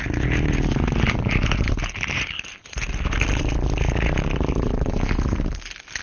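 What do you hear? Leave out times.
Close-miked bell peppers being handled.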